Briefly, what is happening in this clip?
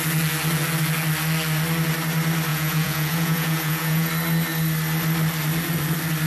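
Multirotor drone's motors and propellers humming steadily in flight.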